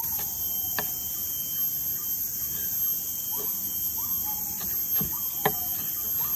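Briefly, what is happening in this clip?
Chef's knife chopping mushrooms on a wooden cutting board.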